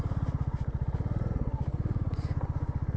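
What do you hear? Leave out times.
Royal Enfield Classic 350's single-cylinder engine running at a steady pace, an even, rapid exhaust beat heard from the rider's seat.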